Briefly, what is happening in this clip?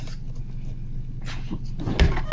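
Clear plastic tub lid being handled and set over a plastic enclosure.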